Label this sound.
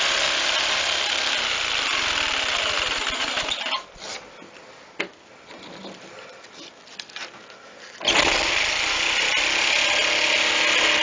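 power tool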